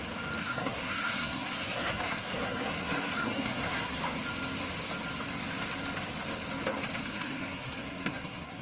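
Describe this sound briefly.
Heavy earthmoving machinery running steadily: diesel engines of dump trucks, a bulldozer and a wheel loader.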